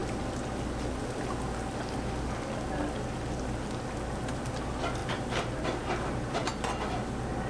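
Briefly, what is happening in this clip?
Breaded cutlets deep-frying in hot oil: a steady, dense sizzle over a low hum.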